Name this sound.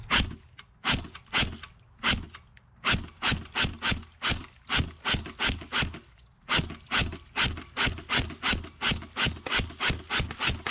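footsteps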